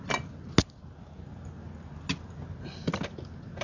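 Several sharp plastic clicks and knocks, the loudest about a second in, as an ICOM diagnostic cable's OBD plug is handled and pushed into the car's OBD port under the dashboard.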